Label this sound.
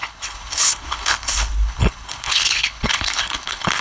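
paper sticker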